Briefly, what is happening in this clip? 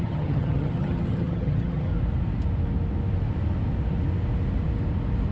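Airbus A320 cabin noise at a window seat by the wing in flight: a steady deep rumble of airflow and the CFM56 engines.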